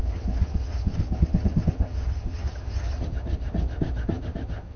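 Cloth rubbed quickly back and forth over the plastic front panel of an HP Brio desktop computer case, several wiping strokes a second.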